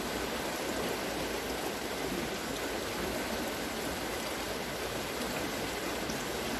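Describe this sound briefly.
Steady rush and splash of water at a turning wooden water-lifting wheel, its buckets pouring water as they go round.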